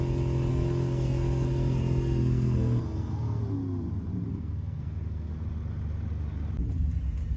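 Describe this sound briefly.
Truck engine running hard under load during a truck pull, heard from inside the cab.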